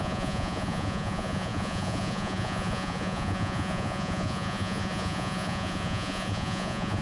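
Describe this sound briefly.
NHIndustries NH90 twin-turboshaft helicopter running steadily on the ground with its main rotor turning, a loud, even mix of rotor and engine noise.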